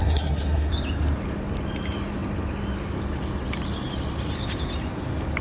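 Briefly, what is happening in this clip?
Songbirds chirping and singing outdoors, with a few light clicks and taps of handling.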